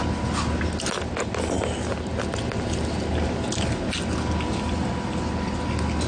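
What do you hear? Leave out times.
Mouth sounds of someone eating: scattered short clicks and smacks of chewing over a steady low hum.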